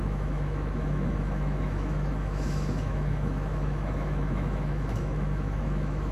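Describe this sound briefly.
Steady low room hum.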